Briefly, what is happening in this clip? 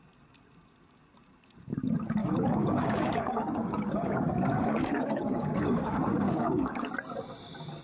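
Scuba diver's exhaled regulator bubbles, heard underwater, bubbling past the camera in bursts.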